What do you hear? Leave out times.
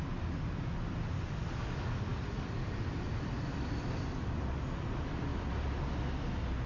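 Steady road traffic noise from cars and motorbikes at a busy intersection.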